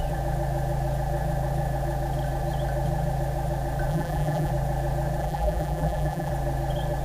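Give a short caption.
Sailboat's engine running at a steady idle: a low hum with a stack of steady tones that does not change in pitch or loudness.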